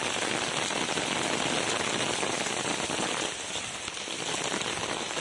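Heavy rain pouring onto a wet concrete rooftop, a dense steady hiss of drops that eases slightly about three and a half seconds in.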